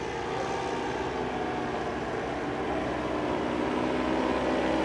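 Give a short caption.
Paramotor of a powered paraglider flying past overhead.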